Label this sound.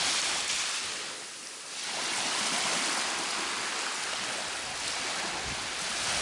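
rushing noise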